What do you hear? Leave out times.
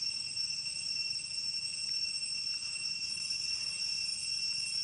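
Steady high-pitched drone of forest insects.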